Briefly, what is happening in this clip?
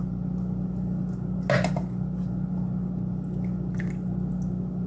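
Kitchen handling sounds while ingredients go into a glass mixing bowl: a handful of separate sharp taps and knocks, one of them the egg being cracked, over a steady low hum.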